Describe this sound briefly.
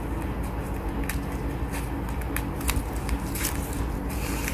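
Satin ribbon rustling and scratching in quick irregular ticks as it is threaded through a woven ribbon knot and tugged tight by hand, over a faint steady low hum.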